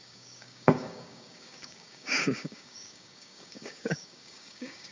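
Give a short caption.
Fireworks going off in water.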